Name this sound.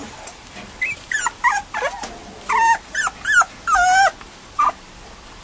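puppy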